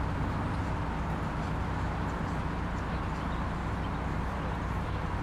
Bells signaling 6 o'clock as well as local traffic. Recorded using the onboard Zoom H4n microphones.
Baltimore, MD, USA